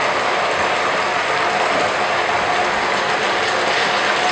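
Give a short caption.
Garlic, chile and a little water sizzling and bubbling in hot oil in a frying pan, a steady crackling hiss as it is stirred with a spoon.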